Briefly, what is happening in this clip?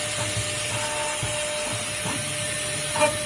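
CNC router spindle running with a fine end mill engraving a clamped metal plate: a steady machine whine over a constant hiss, with scattered ticks of the cutter and chips.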